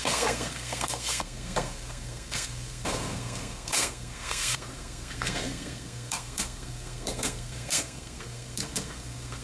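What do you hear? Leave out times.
Small neodymium magnet balls clicking and snapping together as blocks of them are pressed into place: irregular sharp clicks, some in quick clusters, over a low steady hum.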